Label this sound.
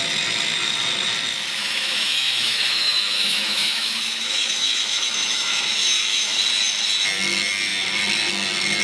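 angle grinder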